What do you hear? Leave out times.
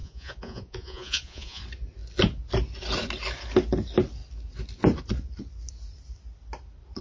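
Screwdriver and knife blade scraping and prying old punched-out chips out of the slot in a hole punch's wooden base: irregular scrapes and sharp knocks of steel on wood.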